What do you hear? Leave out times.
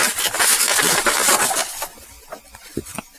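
Paper instruction sheet rustling and crinkling as it is handled and unfolded.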